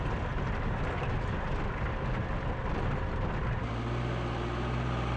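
Old diesel camper van driving on a dirt desert track: a rough, rumbling drive noise heard from inside the cab. About four seconds in it changes to a steady, even-pitched engine hum.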